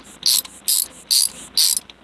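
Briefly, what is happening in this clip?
Stubby half-inch drive ratchet ratcheting.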